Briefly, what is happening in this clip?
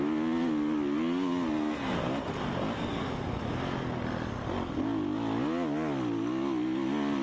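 Dirt bike engine being ridden around a motocross track, its pitch climbing and dropping again and again as the throttle is opened and shut through the turns and straights. It is heard close up from a helmet-mounted camera.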